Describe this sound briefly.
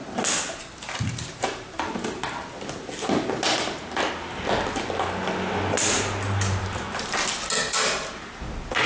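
A cardboard camera box being unboxed by hand: the seal tape cut and pulled off, the box turned over and its flaps opened, giving irregular taps, scrapes, rustles and knocks.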